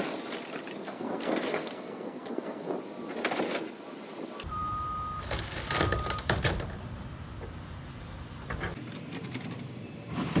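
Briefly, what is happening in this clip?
CAT excavator's bucket crushing and tearing a fiberglass underground fuel tank.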